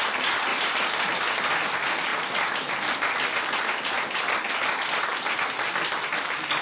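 Audience applauding: steady, dense clapping that starts to thin out near the end.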